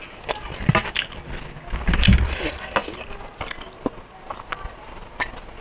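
Close-up eating sounds: chewing clicks and lip smacks, with fingers gathering rice on a steel plate, coming as irregular short clicks. A dull low thump about two seconds in.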